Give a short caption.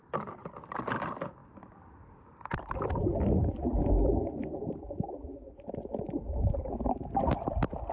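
Water sloshing and splashing around a hand and a small plastic tub, with scattered clicks and knocks of die-cast toy cars being handled.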